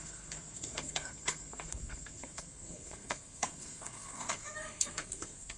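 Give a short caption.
Chickens clucking softly.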